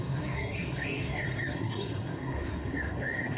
Bayreuth, Deutschland - tomb richard and cosima wagner
behind the Villa Wahnfried, the tomb of richard and cosima wagner